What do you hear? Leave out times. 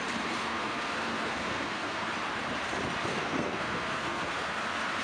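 Freight train of tank cars rolling past close by: loud, steady noise of steel wheels running on the rails.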